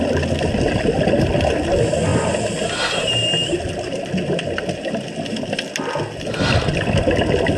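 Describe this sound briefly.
A scuba diver's regulator heard underwater through a GoPro housing.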